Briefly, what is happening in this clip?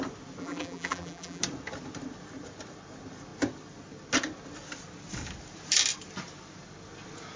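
Small screwdriver unscrewing screws from the plastic housing of an Epson EcoTank printer: scattered clicks, ticks and scrapes of the driver and screws against plastic, coming irregularly with a few louder clusters.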